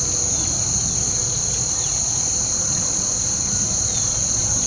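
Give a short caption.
Steady, unbroken high-pitched chorus of insects in marsh grass.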